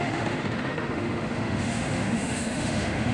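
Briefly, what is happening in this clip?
Double-stack intermodal freight cars rolling past.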